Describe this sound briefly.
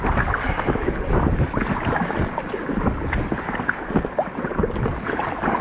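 Wind buffeting the microphone in gusts, with water splashing and lapping against an Intex Challenger K1 inflatable kayak paddled into a headwind.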